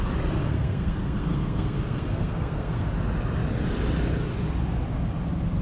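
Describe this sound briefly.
Busy city street traffic: cars and motorcycles passing close by in a steady roadway rumble.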